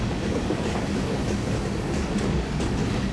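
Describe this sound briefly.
Freight cars of a mixed freight train rolling past at close range. The steel wheels rumble steadily on the rails, with a clickety-clack as they cross rail joints.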